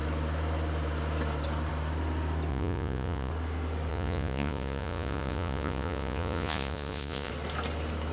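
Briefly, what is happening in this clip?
Kubota KH-040 mini excavator's diesel engine running steadily as it works, with branches crackling and snapping in the bucket and thumb.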